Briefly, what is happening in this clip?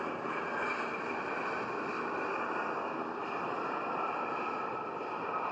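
Turbofan engines of an Embraer 175 airliner landing.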